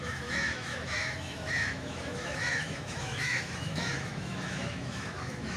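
A bird giving a string of about seven short, harsh calls, roughly one every half second, that stop about three and a half seconds in.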